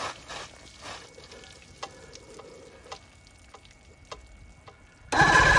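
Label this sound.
outboard motor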